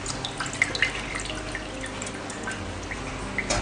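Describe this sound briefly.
A brass clock plate swished in a small bowl of rinse water.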